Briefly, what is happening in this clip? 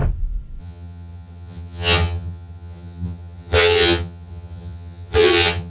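A martial artist's forceful, voiced exhalations, short sharp breath-shouts ("hah") timed to his strikes, the combat breathing used in Emei slapping-method practice.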